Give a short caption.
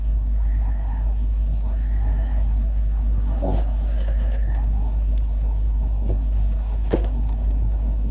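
Bushveld ambience through a wildlife camera's microphone.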